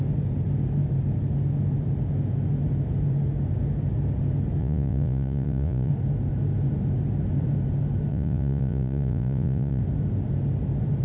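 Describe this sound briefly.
Steady engine and airflow drone inside an airliner cabin during the descent to land, with a strong low hum.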